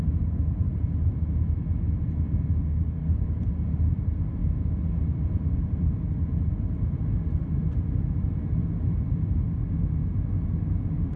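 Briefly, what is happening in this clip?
Steady cabin noise of an Airbus A319-100 climbing out after takeoff, heard from a seat over the wing: a deep, even rumble of engines and airflow with a few faint steady tones above it.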